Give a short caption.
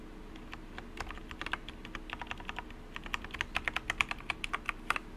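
Discipline 65 mechanical keyboard in a wooden case, fitted with 67 g T1 tactile switches, being typed on: a dense run of individual keystroke clacks, including spacebar and modifier presses, with a few brief pauses.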